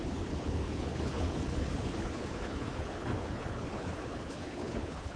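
Ocean surf rushing in through a gap between boulders and washing over a pebble beach: a steady noise of breaking water.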